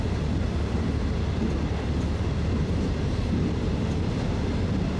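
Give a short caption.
JR East KiHa 40 series diesel railcar running, heard from on board.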